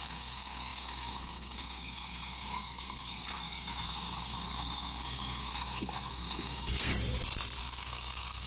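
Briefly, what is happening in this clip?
Automatic orbital pipe-welding carriage running its arc around a steel pipe joint: a steady crackling hiss, with a few sharp clicks.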